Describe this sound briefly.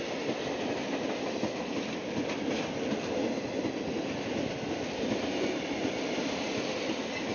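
ET41 twin-section electric locomotive sounding its horn.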